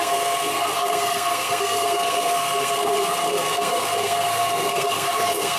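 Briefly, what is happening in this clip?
Steady hum of a homemade wood lathe's electric motor running, with a few fixed tones and no change in speed.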